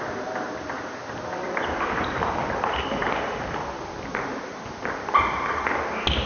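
Table tennis rally: the ball clicking off the bats and the table in quick succession. A couple of louder thumps and short squeaks come near the end.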